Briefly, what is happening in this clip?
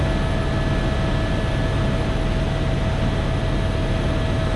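Tour helicopter in flight, heard from aboard.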